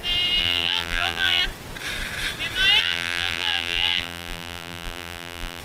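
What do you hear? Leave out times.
A young child's high-pitched voice making short gliding, wordless sounds in a run of bursts.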